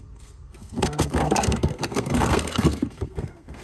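Plastic toys and dolls clattering and rustling as a hand rummages through a bin of them. It is quieter for the first second, then busy and loud for about two seconds before easing off.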